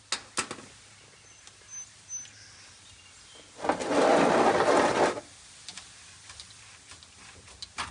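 A ratchet set down on a concrete floor with a couple of sharp clicks, then a drain pan scraped across the concrete for about a second and a half, and a single knock near the end.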